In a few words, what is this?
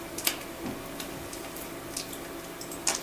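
computer keyboard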